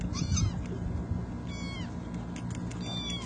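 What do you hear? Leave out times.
Young kittens mewing.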